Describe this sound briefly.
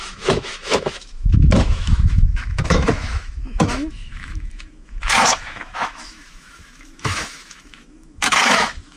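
Steel shovel scraping through and turning a cement-and-sand mix in a metal wheelbarrow, in a series of uneven strokes, two of them louder.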